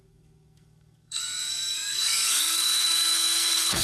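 Cordless drill boring a hole through the plastic housing of an LED light: the motor starts about a second in with a whine, speeds up to a higher steady whine, then gives a thump just before it stops near the end.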